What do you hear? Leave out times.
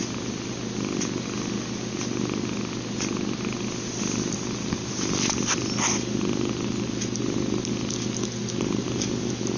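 Kitten purring steadily and continuously.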